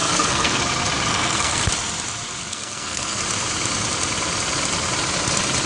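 Pressure washer running steadily and spraying water, a continuous motor drone and hiss, with one brief knock a little over one and a half seconds in.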